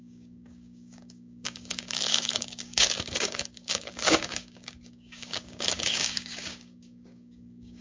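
A foil trading-card pack wrapper being torn open and crinkled by hand: a run of loud crackling bursts starting about one and a half seconds in and stopping about a second before the end.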